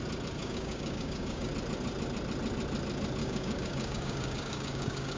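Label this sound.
truck engine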